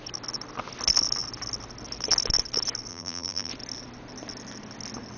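A soft multicoloured plush baby toy being handled and jiggled up close: irregular high rustling, with a couple of sharp knocks about a second and two seconds in.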